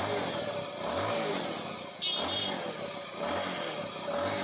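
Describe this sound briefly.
Bajaj Avenger 220's single-cylinder DTS-i engine running.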